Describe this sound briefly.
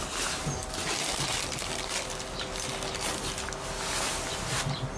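A person eating steak: scattered rustles, clicks and chewing noises.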